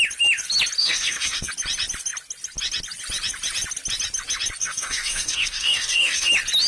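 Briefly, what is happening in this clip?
Mangrove whistler (kancilan bakau) singing.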